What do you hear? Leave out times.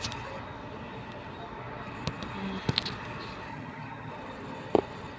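Scattered light knocks and clicks from handling a plastic food container and the phone, over a steady background hum.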